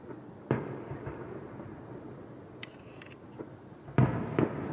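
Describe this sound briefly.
Aerial firework shells bursting.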